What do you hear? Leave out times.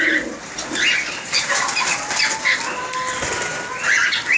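A flock of cockatiels chirping and calling in short bursts, with wings fluttering now and then.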